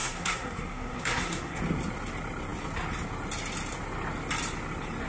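Diesel engine of a cantrang fishing boat running steadily with a low rumble while the boat is brought alongside to moor; short hissing bursts recur every second or so over it.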